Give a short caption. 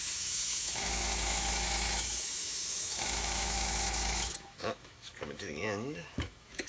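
Airbrush and its compressor spraying paint at about 40 PSI.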